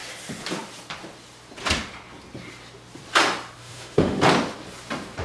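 A series of sharp household knocks and clunks, the loudest about three and four seconds in, over a low steady hum.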